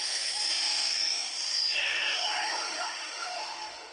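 Bottom feeder bowl gouge cutting into the face of a spinning wood blank on a lathe: a hissing, shearing cut that is loudest in the first second, swells again about two seconds in, and fades away toward the end.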